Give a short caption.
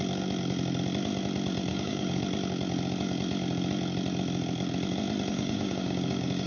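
Husqvarna 562 XP two-stroke chainsaw idling steadily, not cutting.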